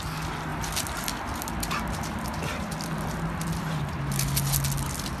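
Dogs scuffling together on a wood-chip floor: scattered clicks and scrapes of paws, over a steady low hum that drops a little in pitch about three and a half seconds in.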